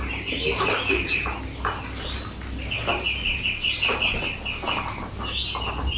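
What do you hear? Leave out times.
Young Muscovy ducks peeping in quick runs of high, evenly spaced calls, several runs in a row, with short clicks of bills pecking feed from a trough.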